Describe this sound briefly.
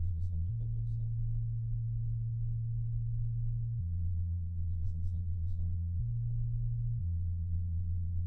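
Arctic P120 PWM 120 mm PC case fan running at 60% PWM duty, about 1,310 rpm. It makes a steady low hum with a rumble underneath.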